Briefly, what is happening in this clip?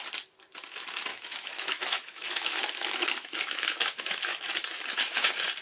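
Wrapping of a small gift package crinkling and rustling as it is unwrapped by hand.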